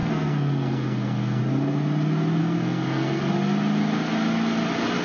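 GAZ-66 army truck's engine working hard under load as it drags through deep mud while towing a stuck SUV on a strap. Its pitch swells and sags slowly with the throttle and does not settle.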